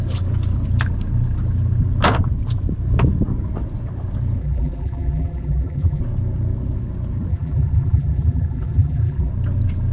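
Steady low drone of the boat's idling motor, with a few sharp knocks and rattles from the cast net being emptied and gathered on the deck, the loudest about two seconds in.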